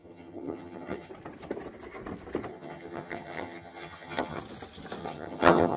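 Dense rustling and crackling of dry plant material, with a louder crunch near the end.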